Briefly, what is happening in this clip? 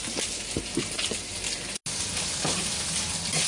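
Diced chicken and onion sizzling in a nonstick frying pan, stirred with a metal slotted spatula that scrapes and taps against the pan.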